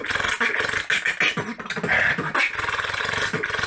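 Solo human beatboxing: a fast, dense run of mouth-made drum sounds, kicks, snares and clicks, with one hand cupped at the mouth. A brief louder held vocal sound breaks in about halfway through.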